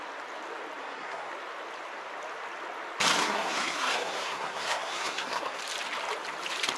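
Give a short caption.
Shallow, muddy river water rushing steadily over sand.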